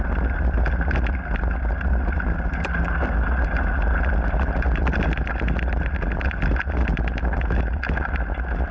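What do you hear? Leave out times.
Mountain bike ride heard through an action camera: a steady low wind rumble on the microphone, tyres running over gravel and dirt trail, and frequent small clicks and rattles from the bike over bumps.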